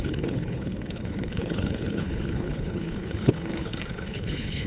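Boat motor running steadily at trolling speed, a low even rumble, with one sharp knock about three and a half seconds in.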